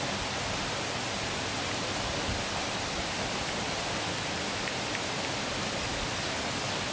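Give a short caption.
Shallow stream flowing over rocks and stones: a steady, even wash of running water.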